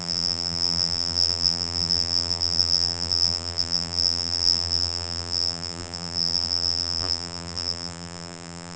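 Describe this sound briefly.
Insects trilling in a high-pitched, pulsing chorus.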